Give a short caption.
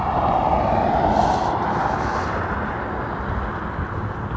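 A vehicle passing on the highway.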